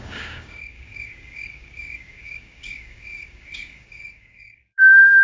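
A faint high chirping, about two chirps a second, stops abruptly near five seconds in. A loud steady test-pattern tone from an 'off-air' colour-bar screen then takes over.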